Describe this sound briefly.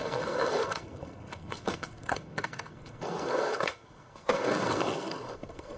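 Skateboard wheels rolling over rough concrete, broken by several sharp clacks of the board's tail popping and landing.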